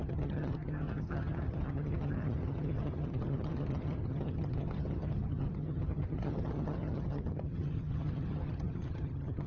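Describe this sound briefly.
Strong wind blowing across the camera microphone: a loud, continuous low rumble that rises and falls slightly in level.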